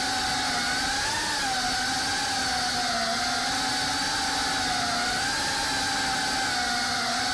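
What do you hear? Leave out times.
FPV quadcopter's electric motors and propellers whining steadily, the pitch wavering up and down as the throttle changes.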